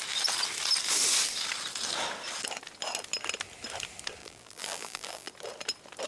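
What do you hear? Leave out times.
Scattered light clinks, clicks and rustles of small camping gear and utensils being handled.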